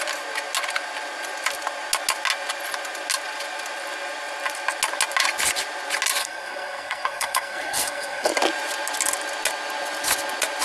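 Light, sharp clicks and knocks of wooden frame strips being handled and set together on a workbench, scattered irregularly, some in quick clusters.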